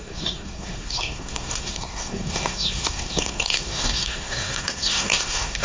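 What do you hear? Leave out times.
Czechoslovakian wolfdog chewing a raw pork blade bone.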